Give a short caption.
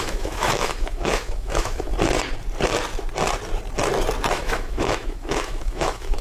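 Close-miked crunching and chewing of ice coated in dry matcha powder: a dense, continuous run of crisp crunches.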